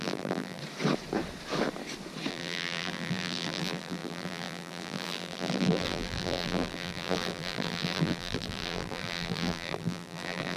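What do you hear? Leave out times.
Scraping and crunching of skis and boots in snow, with scattered knocks and clatter of the ski gear as snow is knocked off a ski and the boots are worked into the bindings.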